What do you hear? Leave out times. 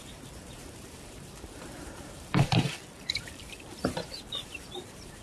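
Fishing line and plastic-bottle float being hauled in by hand over water from a boat.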